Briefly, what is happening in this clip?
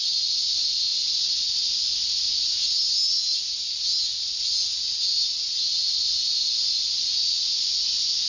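Steady, loud insect chorus, a high hissing buzz.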